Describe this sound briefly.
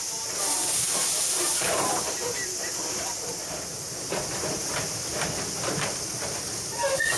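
Steam train running, heard from a passenger carriage: a steady hiss.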